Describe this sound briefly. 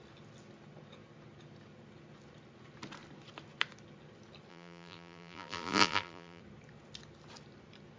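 A person chewing a mouthful of chicken pot pie, with scattered small clicks and light scrapes of a fork in an aluminium foil pie tin.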